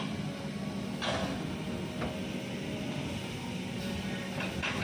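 Kobelco hydraulic excavator's diesel engine running steadily as the bucket pushes against an oil palm trunk to topple it. Two sharp knocks stand out, about a second in and near the end.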